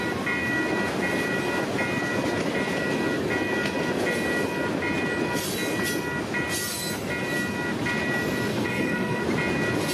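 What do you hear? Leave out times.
Freight cars rolling past on steel wheels, a steady rumble and clatter.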